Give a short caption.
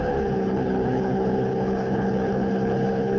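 Outboard motor driving a small fishing boat along at a steady cruising speed, its pitch dipping and rising slightly a few times.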